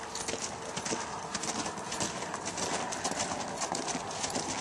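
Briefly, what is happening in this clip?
Hoofbeats of a sorrel Quarter Horse gelding ridden at a lope on a snow-packed arena surface: a quick, uneven run of sharp hoof strikes.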